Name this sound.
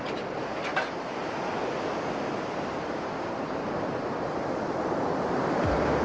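surf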